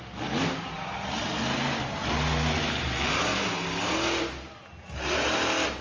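Monster truck engine revving hard in several bursts of throttle, its pitch climbing and dropping each time.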